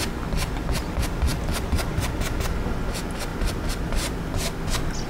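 Paintbrush stroking over wet oil paint on a stretched canvas, a quick uneven series of short, scratchy brush strokes, as the paint is pulled down to make a wet-on-wet reflection.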